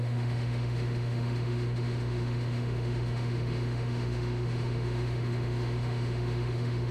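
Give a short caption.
Horizontal metal-cutting bandsaw running, its blade cutting slowly through a thick 4-inch steel tube: a steady motor hum with the blade working the steel.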